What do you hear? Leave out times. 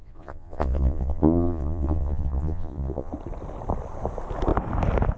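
Muffled underwater rumbling and gurgling from water moving around a submerged action camera as a snorkeler swims under a boat's hull.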